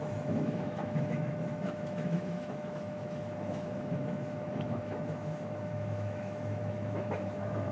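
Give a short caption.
Inside a TGV high-speed train car in motion: a steady hum and rumble of the train running.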